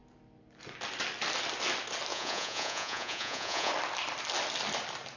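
A funny-frisch Chipsfrisch crisp packet being pulled open, its plastic foil crinkling and crackling in a dense, unbroken run that starts about a second in.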